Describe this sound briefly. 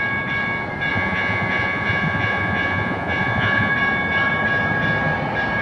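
Grade-crossing warning bell at a light-rail crossing sounding without pause in a steady repeating pattern.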